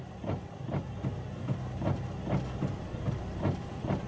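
Pilot boat under way heard from the wheelhouse: a steady low engine rumble with regular knocks about two and a half times a second.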